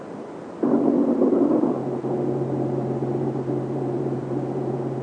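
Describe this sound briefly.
Airliner engine drone heard from the cabin in flight: faint hiss.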